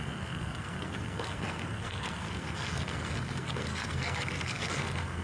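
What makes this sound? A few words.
spoon stirring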